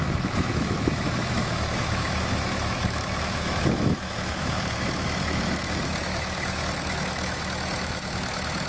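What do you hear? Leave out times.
Massey Ferguson 65 tractor engine running steadily under load as it pulls a mounted plough through stubble.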